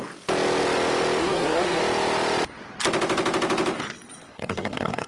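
An M134 minigun fires a continuous burst of about two seconds, its rate so high that the shots merge into one steady buzz. Then a belt-fed light machine gun fires two rapid bursts of separate shots, each just under a second long.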